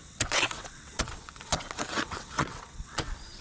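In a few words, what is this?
chopping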